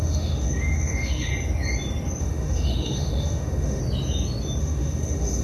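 Crickets and other night insects chirping: a steady, evenly pulsed high chirp, with shorter lower chirps in groups of two or three, over a low steady rumble.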